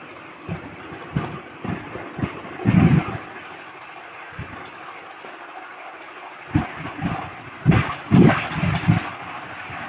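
Scattered light taps and clicks of hands handling TO-220 MOSFET transistors, the soldering iron and the circuit board on a workbench, over a faint steady hiss. The taps are irregular through the first half, and a cluster of louder knocks comes near the end.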